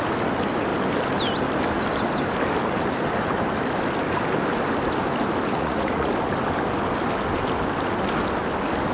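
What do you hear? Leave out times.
Steady flowing of a shallow mountain creek over rocks.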